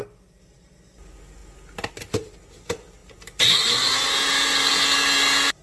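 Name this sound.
blender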